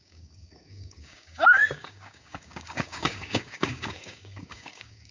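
Small firecrackers popping irregularly in a street bonfire, with a short rising yelp about one and a half seconds in.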